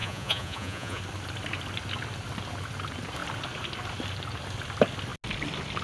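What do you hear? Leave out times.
Chicken wings deep-frying in hot oil: a dense crackling sizzle with many small pops.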